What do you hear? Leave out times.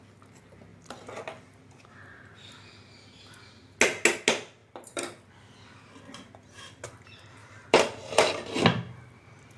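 Metal spoon stirring, scraping and clinking in a cooking pan of curry over a faint liquid background. There are sharp metal clatters.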